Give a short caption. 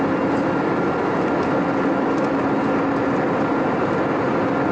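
Steady cabin noise of an Airbus A320neo airliner in cruise: a constant rush of airflow with a steady engine hum holding a few fixed tones.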